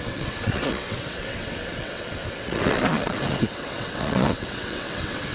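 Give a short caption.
Electric inflation blower running steadily with a thin, constant whine, keeping the inflatable elephant filled with air. Wind buffets the microphone with a low rumble.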